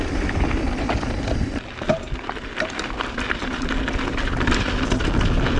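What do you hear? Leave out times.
Mountain bike descending a dirt trail, heard from a helmet camera: a steady rush of wind and tyre noise with the bike rattling. The noise dips briefly a few times.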